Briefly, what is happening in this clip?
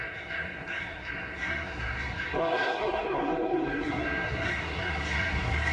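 A Canadian National freight train led by an SD70M-2 diesel locomotive sounds its air horn in three long blasts.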